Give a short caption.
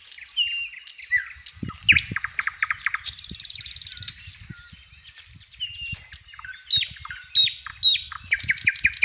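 Several small birds chirping and calling, short whistled notes and sliding chirps.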